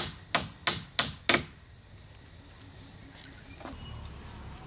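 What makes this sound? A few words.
hatchet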